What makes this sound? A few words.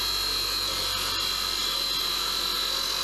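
bench grinder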